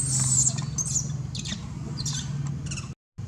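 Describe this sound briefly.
Juvenile long-tailed macaque crying to nurse.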